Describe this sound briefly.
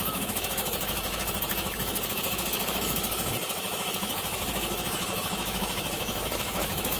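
Small outboard motor running steadily.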